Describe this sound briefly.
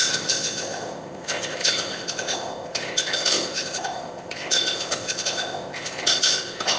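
Cable-pulley machine working through repeated pulls.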